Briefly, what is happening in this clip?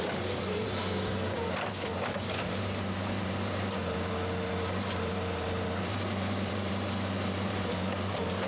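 JCB 170 skid-steer loader's diesel engine running steadily under load as the bucket digs and lifts dirt, with a whine that shifts in pitch as it works.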